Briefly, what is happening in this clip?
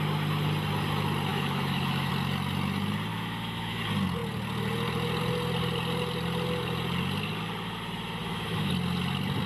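John Deere 5045D tractor's three-cylinder diesel engine running steadily as the tractor churns through paddy-field mud on cage wheels.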